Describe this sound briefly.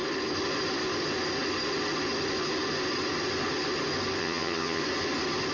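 Space Shuttle solid rocket booster firing during ascent, picked up by a microphone on the booster.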